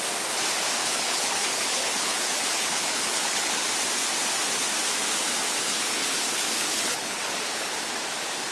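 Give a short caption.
Steady rushing of a waterfall and its stream.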